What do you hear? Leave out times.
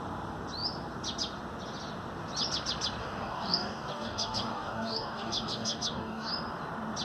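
A male sunbird singing.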